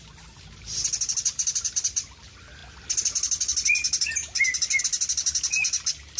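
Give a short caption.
Eurasian tree sparrow singing.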